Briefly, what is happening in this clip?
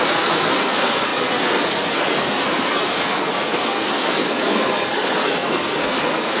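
Surf washing up a sandy beach: a steady, even rush of small breaking waves.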